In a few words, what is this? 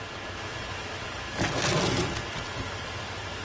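paintbrush rinsing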